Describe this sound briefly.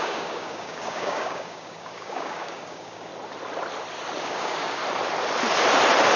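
Ocean surf breaking and washing up a sandy beach in slow, rising and falling swells, with three louder surges.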